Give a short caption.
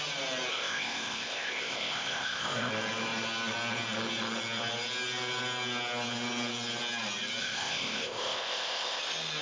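Corded angle grinder with an abrasive cutoff wheel cutting through the steel floor of a pickup bed, running loud and continuously. Its motor pitch sags and recovers as the wheel bites.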